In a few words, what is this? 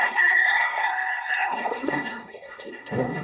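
rooster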